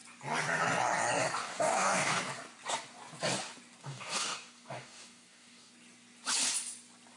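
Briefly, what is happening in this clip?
Two dogs play-fighting, growling and snarling at each other in irregular bouts with short sharp clicks between them.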